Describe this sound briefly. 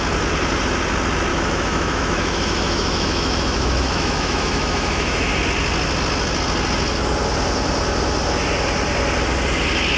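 Massey Ferguson 385 tractor's four-cylinder diesel running at a steady speed, driving a belt-driven thresher, with the thresher's drum and belts adding a steady whine over the engine.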